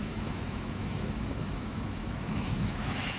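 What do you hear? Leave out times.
Steady road and engine rumble of a car driving on a rough road.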